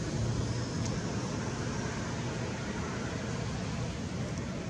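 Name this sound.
background noise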